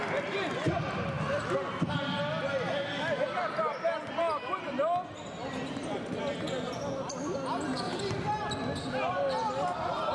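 A basketball bouncing on a hardwood court during live play, with several players and spectators shouting and talking over it in a large indoor arena.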